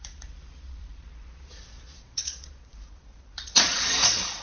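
Starter motor cranking the engine briefly, for about a second, with the crackle of a jump-lead clamp sparking against the starter terminal; the engine does not fire. A shorter sparking crackle comes about halfway through.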